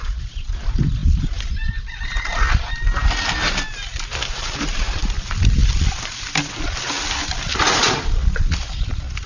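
A rooster crowing: one long, drawn-out call about one and a half seconds in, over a steady low rumble.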